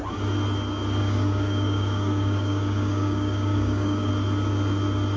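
Tormek T-2 Pro knife sharpener's 120 W electric motor switched on, starting abruptly and running with a loud, steady hum.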